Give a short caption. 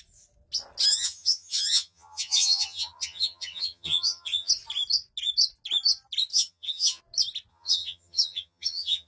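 Long-tailed shrike singing: a fast, varied run of short chirps and whistled notes, broken several times by scratchy chattering passages.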